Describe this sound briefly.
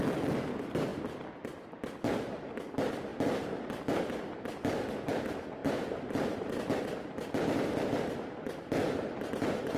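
Aerial fireworks going off in a continuous rapid string of bangs and crackles.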